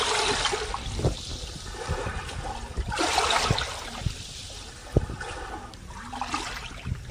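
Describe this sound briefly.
Small waves lapping into shallow water at the shoreline.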